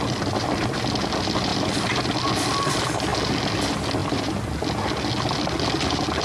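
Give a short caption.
Audi A6 2.7T's twin-turbo V6 idling steadily, heard from the open engine bay, with a fast, even mechanical whir. The engine is running after an overheat that had the coolant boiling up in the expansion tank.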